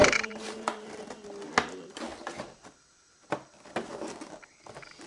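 Shoes and a cardboard shoebox being handled, with several sharp knocks and rustling as the shoes are pushed and shuffled into the box. The loudest knock comes near the start.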